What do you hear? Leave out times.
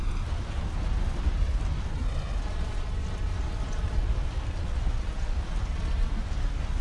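Steady low rumble with a hiss over it: the room ambience of an indoor swimming pool hall.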